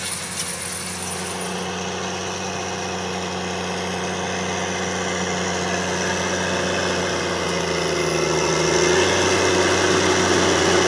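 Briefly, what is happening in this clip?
Challenger tracked tractor's diesel engine running steadily under load while pulling a seed drill.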